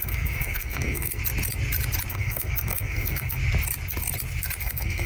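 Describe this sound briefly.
Steel barber's scissors snipping hair over a comb.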